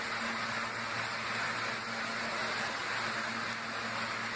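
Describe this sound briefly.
Steady hum and air rush of an NYC R160 subway car standing at the platform with its doors open, with a constant low drone under it.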